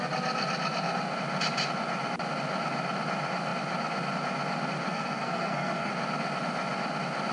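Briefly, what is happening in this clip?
Model train running on the layout: a steady motor and engine hum with a held tone and a few faint clicks.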